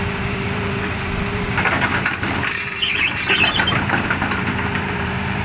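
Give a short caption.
Tata Hitachi ZX220 excavator running with an L&T SL230 slope compactor roller working a sand slope: a steady machine drone.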